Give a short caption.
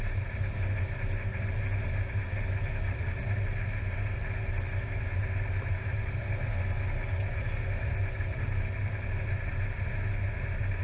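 Air Tractor 402B's PT6A turboprop engine and propeller running steadily at taxi power, heard from inside the cockpit.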